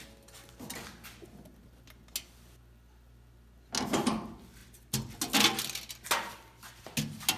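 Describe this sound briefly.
Handling noises of a steel tape measure and a steel mechanics tool cart's drawers.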